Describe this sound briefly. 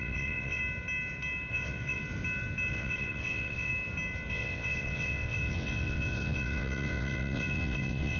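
Freight train of coal gondolas rolling past, with a dense low wheel-and-rail rumble and clatter. A steady high ringing runs over it, typical of a grade-crossing bell.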